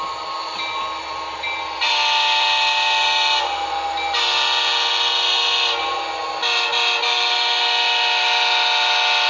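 The recorded diesel horn of a sound-equipped model GP39-2 locomotive blows a multi-note chord in the grade-crossing pattern of long, long, short, long, starting about one and a half seconds in, with the last blast held. Before the horn a bell dings at a steady pace.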